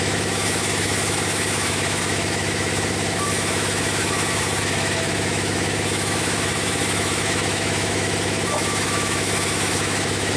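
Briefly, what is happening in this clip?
Sawmill band saw running steadily while sawing logs into beams: a constant machine hum.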